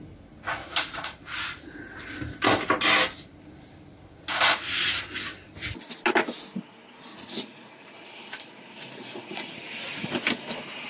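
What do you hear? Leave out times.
Scattered clicks and knocks of a metal oven door and its small parts being handled on a worktop.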